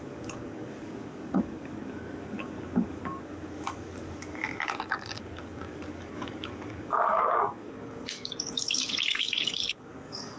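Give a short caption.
Silicone spatula scraping and tapping against a glass mixing bowl while cream cheese and sugar are mixed, with scattered clicks. Later, ingredients are poured into the bowl.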